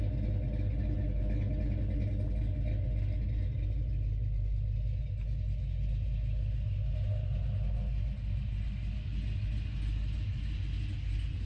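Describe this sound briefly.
Big-block Mopar V8 in a 1970 Dodge Coronet idling steadily, its exhaust running through 2-inch headers, 3-inch pipes and Flowmaster 40 series mufflers: a low, even rumble.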